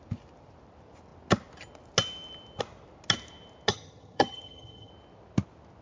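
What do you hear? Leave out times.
Axe chopping into an upright wooden pole as it is hewn down one side.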